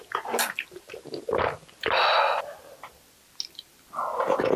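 Close-miked wet chewing of a mouthful of instant ramen noodles, with many small mouth clicks and squelches. Near the end, noodles and broth are slurped from a wooden ladle.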